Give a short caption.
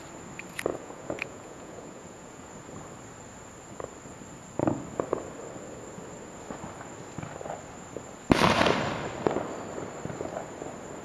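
Fireworks going off.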